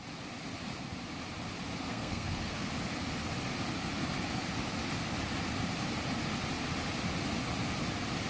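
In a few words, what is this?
waterfall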